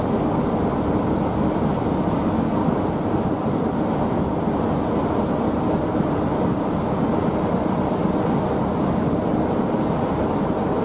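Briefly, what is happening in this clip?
A steady low drone mixed with wind and rushing water, running on without a break.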